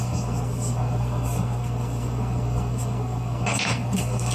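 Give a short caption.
Coloured pencil scratching on paper over a steady low hum.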